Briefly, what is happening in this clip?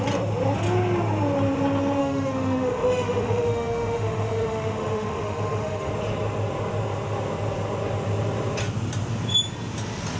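Diesel locomotive horn on an approaching Norfolk Southern freight train.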